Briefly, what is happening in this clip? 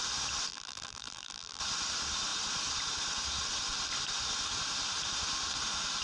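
A small waterfall pouring steadily into a stream, a constant hiss of falling water, with scattered small splashes ticking over it.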